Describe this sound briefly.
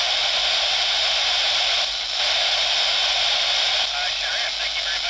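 Amateur radio receiver hissing on a weak ISS voice downlink, with faint, unintelligible voices barely showing through the static.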